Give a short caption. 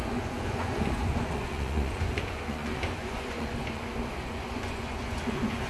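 Budapest H5 HÉV suburban electric train heard from inside a passenger carriage while running: a steady low rumble of wheels on track with a constant hum and a few sharp clicks.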